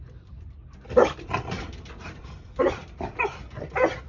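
A dog barking in two short bunches, about three barks starting a second in and about three more from near three seconds.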